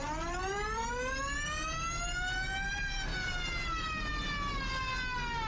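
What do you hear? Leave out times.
Electric rallycross car's drive motor whining, heard from inside the cockpit.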